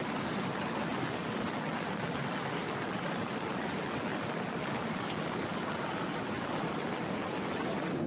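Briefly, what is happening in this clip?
Steady rain falling, an even hiss of many drops.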